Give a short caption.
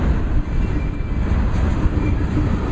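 Loaded railroad tank cars of a freight train rolling past, their steel wheels rumbling steadily on the rails with irregular clicking and clacking.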